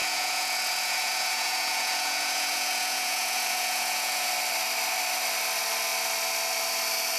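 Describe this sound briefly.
Electric abrasive chop saw with a 400 mm cut-off disc grinding steadily and slowly through a steel profile tube. The disc is glazed smooth, so it melts the metal rather than cutting it cleanly.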